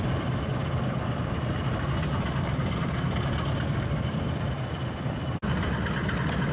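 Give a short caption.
GE U12B diesel-electric locomotive with a GE 7FDL-8 V8 diesel engine, running steadily as it moves along the track.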